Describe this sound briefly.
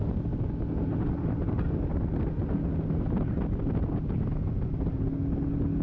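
Bass boat's outboard motor running steadily at speed, with wind buffeting the microphone.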